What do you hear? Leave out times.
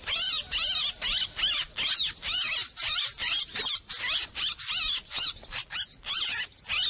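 Bird-lure recording (suara pikat): a dense, unbroken chatter of many rapid, high, squeaky chirps from small birds, used to draw wild birds in.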